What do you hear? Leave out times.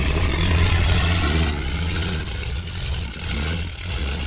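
Off-road buggy's engine revving hard and unevenly under load as it climbs a steep dirt slope, with its wheels spinning and throwing dirt.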